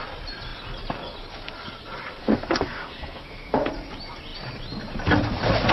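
A car door clunking, with two sharp knocks a little over a second apart, then footsteps scuffing and rustling through grass toward the end.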